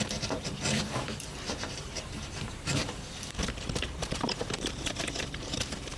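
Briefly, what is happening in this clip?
Carving gouge paring maple by hand: faint, irregular small scrapes and clicks as chips come away from the wire slot.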